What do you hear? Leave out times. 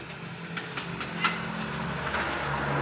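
Hands handling parts on a motorcycle, with a rising rustle and clatter.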